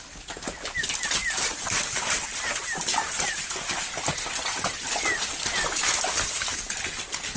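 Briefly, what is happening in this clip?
Cattle hooves splashing and squelching through a shallow muddy stream as Gyrolando heifers walk through it one after another. A bird chirps several times in short falling notes, in twos and threes.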